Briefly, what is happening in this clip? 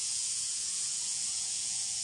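A loud, steady hiss that starts abruptly.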